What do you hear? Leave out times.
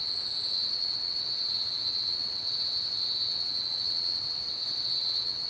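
Steady, high-pitched chorus of insects in the woods, an unbroken shrill drone.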